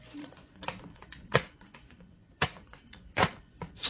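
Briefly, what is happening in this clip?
Scattered plastic clicks and rattles of a splatter-ball gel blaster being handled as a beam attachment is slid and seated on its mount.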